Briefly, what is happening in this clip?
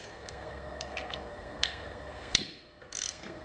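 Hand socket ratchet clicking in short, irregular spells as the nuts and bolt holding a snowmobile thermostat housing are worked loose, with light metal clinks of the tool between.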